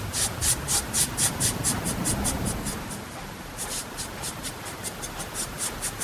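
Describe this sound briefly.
Foam paint brush stroking black paint along the raw edge of an MDF piece.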